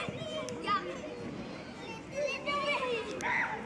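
Young children shouting and calling out while playing a running game of tag, several high voices overlapping.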